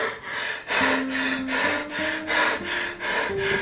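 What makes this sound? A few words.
music and breathing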